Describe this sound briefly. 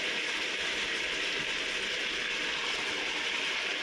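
Food sizzling in a hot pot on the stove, a steady, even hiss.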